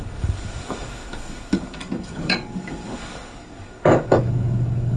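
Dishes and other kitchenware clinking and knocking lightly as they are handled on a kitchen counter, then one loud sharp knock about four seconds in, followed by a steady low hum.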